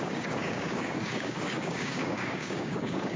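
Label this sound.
applause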